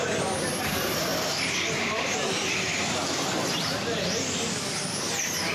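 Several 1/12-scale electric RC racing cars running laps on a carpet track, their motors whining in repeated rising and falling glides as they accelerate down the straights and slow for the corners.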